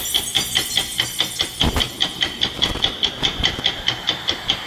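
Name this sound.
clock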